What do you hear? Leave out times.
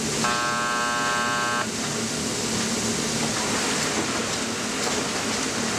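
Printing press running steadily.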